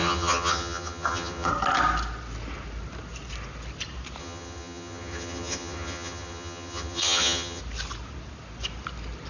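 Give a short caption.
Small plastic slime jars and glitter shakers handled over a plastic tub of slime: scattered light clicks and taps, with a few sharper plastic knocks.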